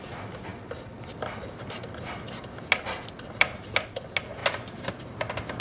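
Metal coaxial aerial connector being screwed by hand onto the threaded antenna input socket of a TV launch amplifier: a run of small irregular clicks and scrapes of metal on metal, sharper and more frequent from about three seconds in.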